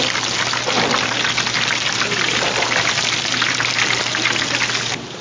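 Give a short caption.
Food sizzling in hot frying oil, a steady crackling hiss.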